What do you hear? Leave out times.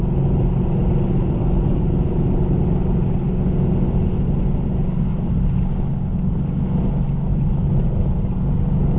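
Supercharged 2019 Ford Mustang GT's V8 with long-tube headers accelerating.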